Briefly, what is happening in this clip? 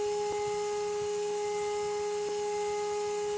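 CNC router spindle whining at a steady high pitch as it mills out a small metal part.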